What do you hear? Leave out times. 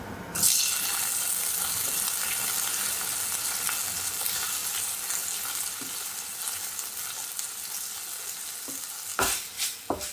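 Finely chopped bacon sizzling in hot oil in a glass saucepan.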